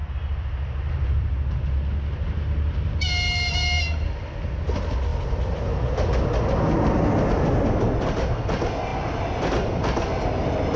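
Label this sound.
passenger train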